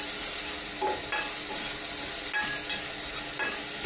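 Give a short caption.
Chopped garlic, ginger, tomato and onion sautéing in oil in a metal pot, a steady faint sizzle, while a rubber spatula stirs them, knocking and scraping against the pot at irregular moments.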